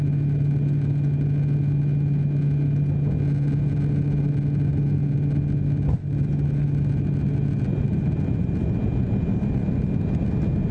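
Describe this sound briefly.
Cabin noise in an Airbus A340-600 on approach: a steady loud rush of air and engine drone.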